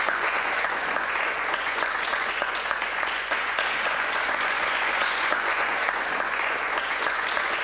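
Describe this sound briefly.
Audience applauding at a curtain call: dense, steady clapping throughout.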